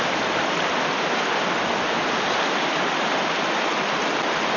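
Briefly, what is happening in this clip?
Mountain stream running high with snowmelt.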